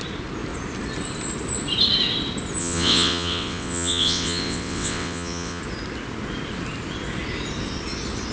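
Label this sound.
songbird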